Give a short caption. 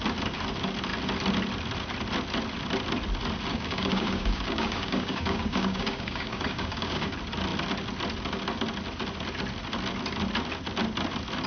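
Moderate summer rain falling on a roof window: a steady, dense rush of drops with countless small ticks on the pane, and no thunder.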